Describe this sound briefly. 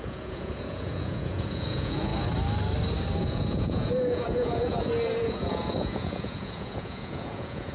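Wind and road rumble on a moving electric-converted Vespa scooter.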